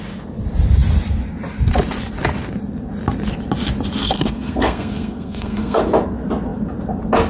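Handling noise of a phone being held and moved about: irregular clicks, knocks and rubbing, with a low bump about half a second in.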